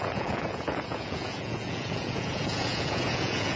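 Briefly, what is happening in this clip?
Wind buffeting the phone microphone, with a motorcycle engine running underneath as a steady low hum.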